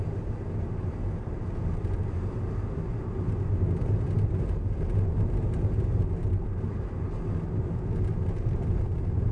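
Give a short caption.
Car driving along a road: a steady low rumble of tyres and engine.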